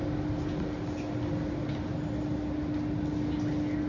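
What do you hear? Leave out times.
Alstom Metropolis C830C metro train standing at a station platform, a steady electrical hum under a low rumble.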